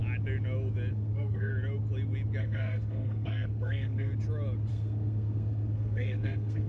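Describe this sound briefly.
Steady low drone of a semi-truck's engine and road noise inside the moving cab, unchanging throughout, under a man's talk.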